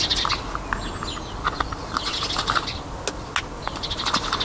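Metal retaining clips being pushed onto the plastic body of a car's rain and light sensor, giving a few small clicks and one sharp snap about three and a half seconds in. Birds chirp in the background.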